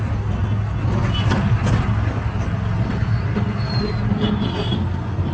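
Auto-rickshaw engine running steadily as the tuk tuk drives along a city road, with traffic noise. A few brief, faint high tones come in about one and a half, three and a half and four and a half seconds in.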